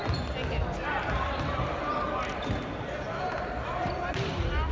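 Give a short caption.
Volleyball rally: a series of sharp smacks of the ball off hands and arms.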